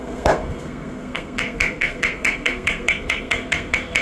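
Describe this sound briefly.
Barber's hands working a client's head during an Indian head massage.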